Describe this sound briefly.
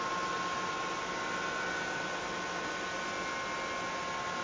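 Steady hum of a ventilation system: fan noise and air rushing through ducts, with several constant tones over an even hiss.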